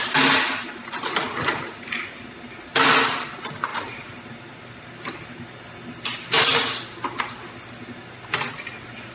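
Steel surgical instruments clicking and clinking against each other and the tub as they are handled and set one at a time into detergent water: several sharp clicks a second or more apart.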